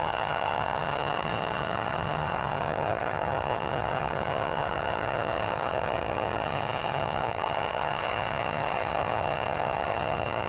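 Jet airliner's engines running steadily, a constant rushing noise with a high, steady whine over it.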